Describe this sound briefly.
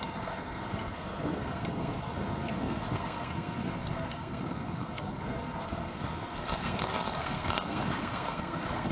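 Steady low rumble of wind buffeting and road vibration picked up by a handlebar-mounted GoPro Hero 2 on a moving bicycle rolling over asphalt.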